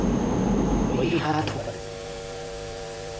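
Low background hiss, then a brief snatch of a voice about one and a half seconds in, followed by a faint steady electrical mains hum, a buzz of evenly spaced tones, on the live event's audio feed.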